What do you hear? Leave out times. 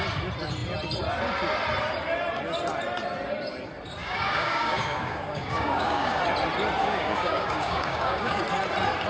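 Basketball game in a gymnasium: spectators' voices chattering throughout, with a basketball bouncing on the hardwood court.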